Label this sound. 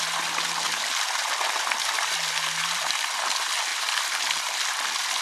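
water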